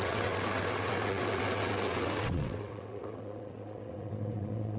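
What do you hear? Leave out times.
Handheld hair dryer blowing at full power.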